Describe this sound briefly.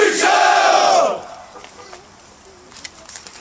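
A single voice barks short commands.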